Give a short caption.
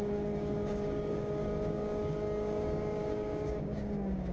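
Honda Civic VTi EG6 rally car's 1.6-litre VTEC four-cylinder at full throttle, heard inside the cabin.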